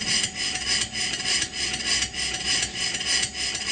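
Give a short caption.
Stuart Models "James Coombes" vertical single-cylinder model steam engine running steadily on compressed air, a regular rhythm of hissing exhaust beats with light mechanical clatter. It is freshly rebuilt and running sweetly.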